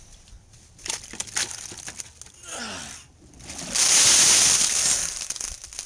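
A large pot of water with oranges and lemons in it tipped over a person: a loud rushing splash about three and a half seconds in, lasting just over a second. Scattered knocks and clatter come before it.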